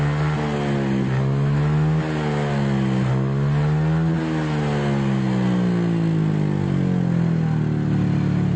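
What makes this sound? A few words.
motor scooter exhaust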